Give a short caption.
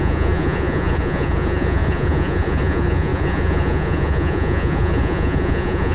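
Car engine idling steadily, a low even hum heard from inside the car.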